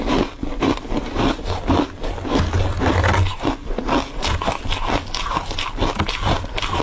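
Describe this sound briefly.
Close-miked crunching and chewing of soft, packed freezer-frost ice, a dense steady stream of crackly crunches.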